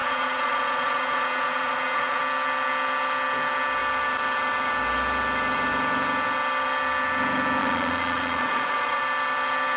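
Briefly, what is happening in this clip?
A mini milling machine's 1 HP servo motor and toothed synchronous belt drive running its spindle at a steady speed, giving a steady whine of several tones.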